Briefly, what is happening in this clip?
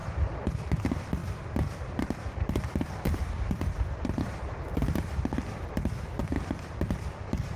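Aerial fireworks shells bursting in rapid succession.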